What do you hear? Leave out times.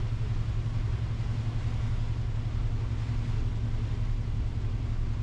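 Inside a Scania truck's cab: the diesel engine's steady low drone under the constant hiss of tyres on a rain-soaked road.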